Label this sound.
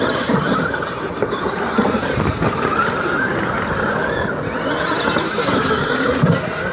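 RC truck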